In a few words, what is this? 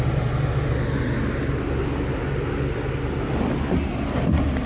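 kayak hull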